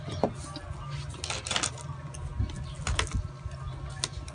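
Small plastic building bricks clicking and clattering as they are handled and picked from a loose pile, a few scattered clicks over a steady low hum.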